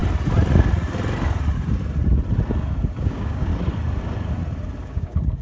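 Honda Dio scooter's small single-cylinder engine idling, started with the newly wired kill switch turned on; it grows gradually quieter toward the end.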